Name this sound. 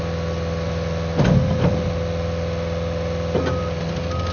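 track loader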